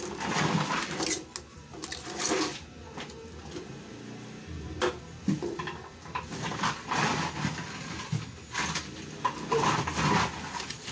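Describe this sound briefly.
Handling noise from a braided rubber gas hose and a gas regulator in a clear plastic bag.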